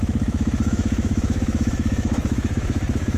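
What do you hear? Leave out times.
2016 Kawasaki KX450F four-stroke single-cylinder dirt-bike engine running under way on a dirt trail, its pitch rising and falling with the throttle.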